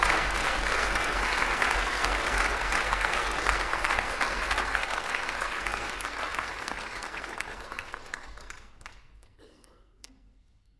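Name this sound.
applause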